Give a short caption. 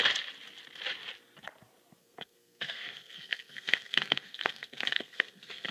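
Bubble wrap crinkling and rustling in irregular bursts as a wrapped package is handled.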